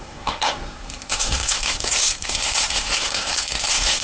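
A thin clear plastic bag crinkling as it is handled and pulled open. There are a couple of brief crackles about half a second in, then continuous crinkling from about a second in.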